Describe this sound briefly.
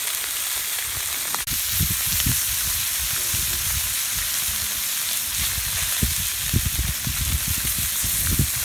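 Marinated fish pieces sizzling in hot oil in a wide iron pan over a wood fire, a steady hiss.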